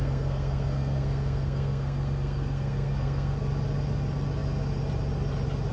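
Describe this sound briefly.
Peterbilt's Caterpillar diesel engine running at a low, steady idle as the truck creeps forward in the lineup, heard from inside the cab.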